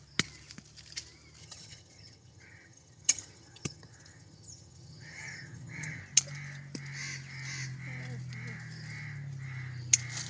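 Sharp snaps and cracks of twigs and fruit stems as malta oranges are picked by hand among the branches of the tree, a handful of them spread through. From about halfway a bird calls in a fast, even series, about three calls a second.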